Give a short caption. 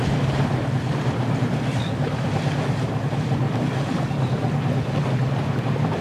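Boat motor running steadily with a low hum, mixed with water noise and wind on the microphone.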